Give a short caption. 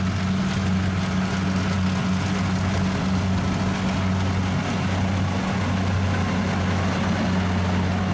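Kubota DC70 combine harvester's diesel engine running steadily under load while it cuts rice: a loud, even drone.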